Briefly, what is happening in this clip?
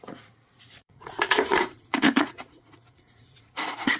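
Metal strut parts and hand tools being handled and set down on a concrete floor.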